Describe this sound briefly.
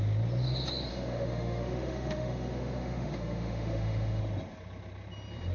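JCB backhoe loader's diesel engine working under load, its pitch and level rising and falling as the machine works.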